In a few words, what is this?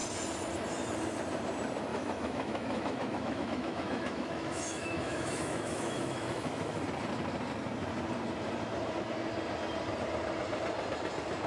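freight train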